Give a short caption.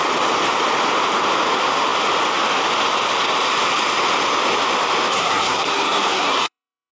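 Atlantic Ocean surf.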